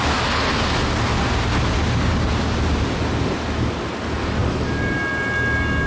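Wind buffeting the microphone with a heavy low rumble, over a freight train approaching at a distance. About four and a half seconds in, a steady high ringing tone sets in as the grade crossing signal starts.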